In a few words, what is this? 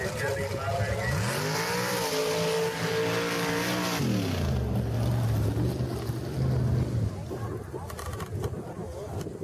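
truck engine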